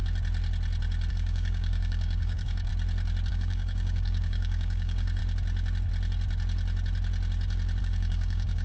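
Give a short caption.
Studebaker V8 engine in a 1949 Studebaker 2R16 truck idling steadily, heard close up at the muffler tailpipes, with a loud, deep exhaust note.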